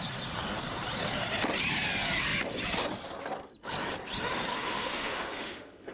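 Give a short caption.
Electric R/C monster truck's motor whining in repeated throttle bursts as it is driven hard on dirt, the whine rising and falling and dropping out briefly several times when the throttle is let off.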